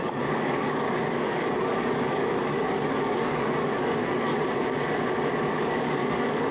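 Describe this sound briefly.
A loud, steady rushing drone fills the kitchen throughout.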